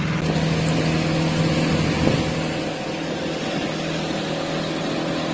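Tour boat's motor running steadily at cruising speed, heard from on board as a constant hum over water and wind noise.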